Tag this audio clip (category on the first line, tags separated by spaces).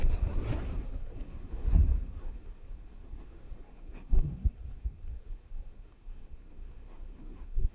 Sound effects > Animals
2025 breath breathing cat elderly female FR-AV2 NT5 Rode sleeping tascam up-close